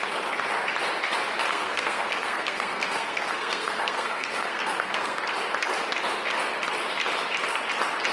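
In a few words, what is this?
applause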